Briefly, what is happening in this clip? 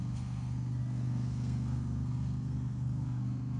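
A steady, low motor hum, like an engine running at idle, with a couple of faint clicks.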